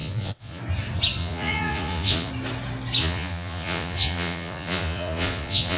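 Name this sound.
animal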